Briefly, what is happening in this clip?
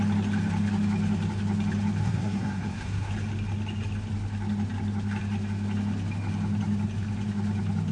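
A piano, double bass and drum kit trio playing a slow improvised piece: a steady low drone with a dense, flickering layer of higher notes and cymbal wash above it.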